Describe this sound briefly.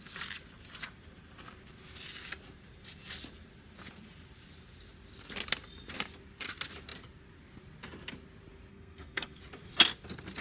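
Printed paper sheets being handled.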